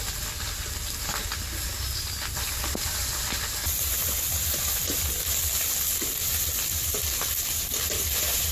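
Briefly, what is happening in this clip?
Small kotti fish frying in oil in a metal wok over a wood fire, sizzling steadily while a metal spatula stirs and scrapes them with small clicks.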